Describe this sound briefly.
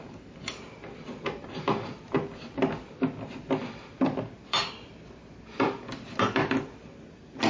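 Irregular clicks, taps and light clatter of a screwdriver and fingers on an AMD Wraith Stealth CPU cooler and the motherboard as the cooler is unscrewed and lifted off.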